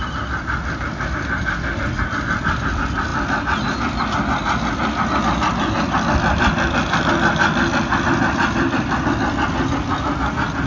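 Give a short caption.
Kids' trackless park train driving along a paved path.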